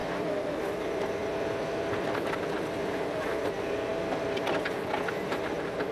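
Bobcat mini excavator's diesel engine running steadily under hydraulic load while the bucket grades soil, with scattered knocks and rattles from the digging and the machine.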